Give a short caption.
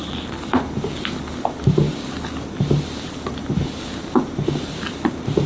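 Spatula folding sponge-cake batter in a glass bowl.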